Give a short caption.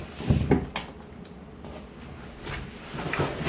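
A thin plastic carrier bag rustling as it is handled, with a few knocks on a desk as things are set down.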